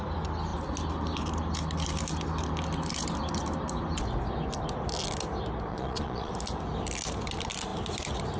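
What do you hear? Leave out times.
Printed plastic wrapper being peeled and torn by hand off a Mini Brands capsule ball: irregular crinkles and crackles over a steady low hum.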